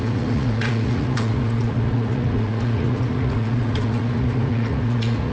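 Steady low electrical hum from a kitchen appliance, with a few light clicks of a plastic fork against a plastic meal tray while a man eats.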